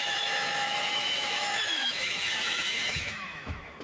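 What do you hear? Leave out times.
DeWalt sliding compound miter saw spinning up with a rising whine, cutting through a laminate flooring plank.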